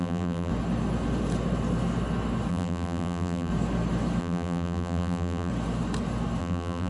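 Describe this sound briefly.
Steady hum and rush of a room fan and air conditioner running, with two faint ticks.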